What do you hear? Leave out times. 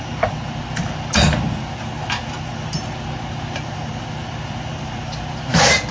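Metal scrap being handled and knocked about.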